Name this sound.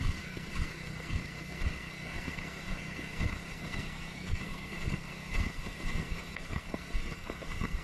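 horse hooves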